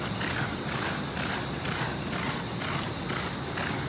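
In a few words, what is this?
horse hooves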